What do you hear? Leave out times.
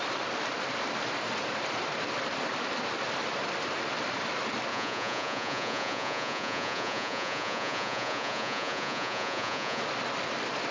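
Running water making a steady, unbroken rush.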